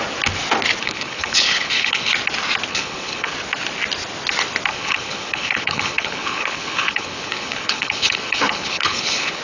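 A sheet of paper being folded and creased by hand. It gives a rapid, irregular run of small crisp clicks and soft rustles as the corners are pressed into the middle.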